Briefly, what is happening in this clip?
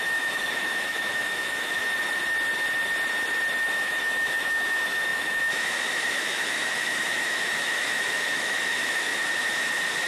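F-16 Fighting Falcon's jet engine running at idle on the ground: a loud, steady high whine over a constant rush of noise.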